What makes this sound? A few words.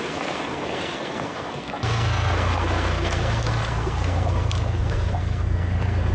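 ocean waves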